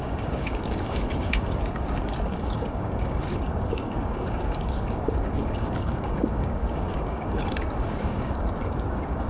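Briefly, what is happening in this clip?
River water lapping and gurgling against a rocky bank, a steady wash with a few faint ticks scattered through it.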